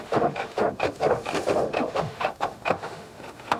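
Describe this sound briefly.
Hand tin snips cutting through a sheet of metal valley flashing: a quick, irregular run of short, sharp snips.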